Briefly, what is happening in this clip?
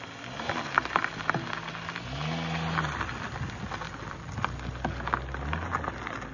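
A Honda CR-V SUV driving slowly over a gravel road, its tyres crunching and popping stones in a dense crackle.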